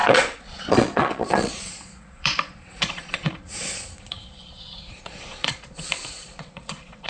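Irregular metal clicks and taps of a ratchet and socket extension turning out a freed, rust-seized motor-mount bolt on a 1992 Johnson 25 hp outboard, with short hisses of penetrating spray near the start.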